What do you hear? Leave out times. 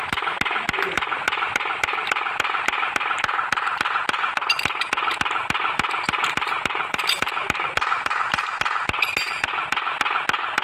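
Hammer tapping steadily on a steel pipe nipple used as a hole punch, driving it through a thick leather cup gasket resting on a wooden block.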